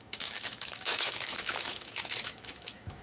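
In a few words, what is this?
plastic wrapping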